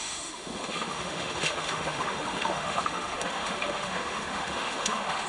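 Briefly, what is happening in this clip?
Underwater sound through a diving camera.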